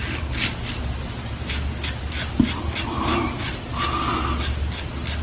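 Safety razor, an iKon 102 with a Bluebird blade, scraping through lathered stubble in short, quick strokes, faint, a few rasps a second, with one sharper tick about two and a half seconds in.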